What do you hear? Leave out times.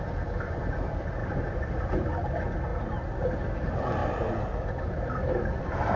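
Boat engine running steadily under wind and water noise.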